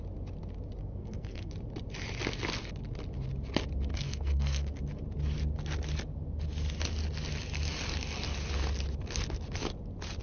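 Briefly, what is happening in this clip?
Plastic courier mailer bag crinkling and rustling in the hands as it is handled and cut open with scissors, with many short, irregular crackles.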